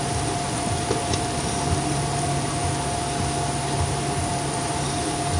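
Domestic cat purring close to the microphone, low and steady, under a loud even hiss and a faint constant whine from a low-quality recording.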